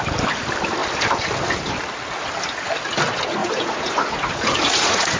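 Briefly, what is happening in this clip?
Water trickling and lapping against a small boat's hull, with scattered short clicks and splashes.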